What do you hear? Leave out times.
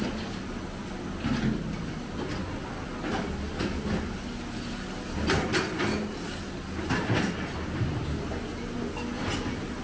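Heavy diesel machinery running with a steady low engine hum, overlaid by repeated metallic clanks and rattles.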